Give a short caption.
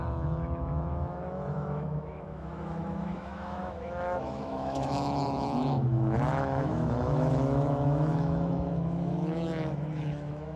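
Several front-wheel-drive ice-racing cars on studded tyres running a heat, their engines revving up and down as they go through the corners.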